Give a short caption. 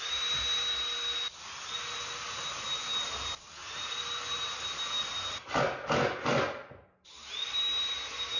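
Cordless drill driving screws into wood.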